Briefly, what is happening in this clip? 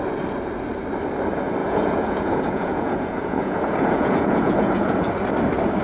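Mercedes-Benz G-Class SUV driving down a steep loose-gravel slope, engine running and tyres crunching over the stones.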